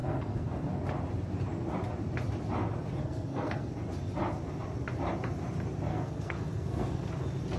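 Station escalator carrying a crowd: a steady low rumble of the running escalator and station, with scattered short clicks and footsteps from people on the steps.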